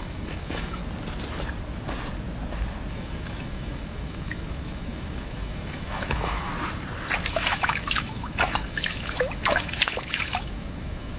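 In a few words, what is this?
insects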